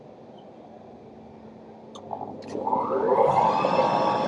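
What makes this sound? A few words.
vacuum suction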